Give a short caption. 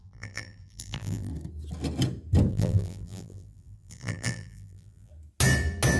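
Hammer blows on a steel guide driver, driving worn cast-iron exhaust valve guides out of a Subaru EJ25 single-overhead-cam aluminium cylinder head; each strike rings with a metallic clink.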